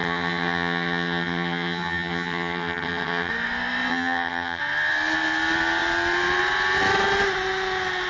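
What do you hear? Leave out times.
Racing motorcycle's engine heard from on board at speed, its pitch rising and falling smoothly as the revs change.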